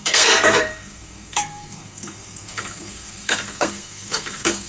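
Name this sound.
stirring pan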